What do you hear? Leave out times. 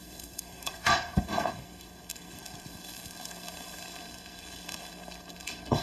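Beaten egg with spinach cooking in a nonstick frying pan: a faint, steady sizzle over a low hum.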